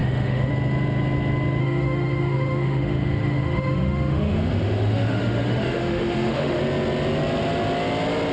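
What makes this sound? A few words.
race car engine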